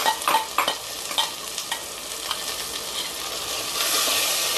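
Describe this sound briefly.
A steel spoon clicks and scrapes against a steel mixer jar as tomato purée is scraped out into a hot pan of fried onions, over a steady frying sizzle.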